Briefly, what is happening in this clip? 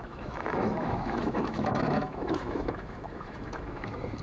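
Water splashing and sloshing in irregular bursts.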